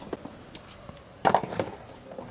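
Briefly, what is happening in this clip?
Peeled shallots dropped into a plastic bowl.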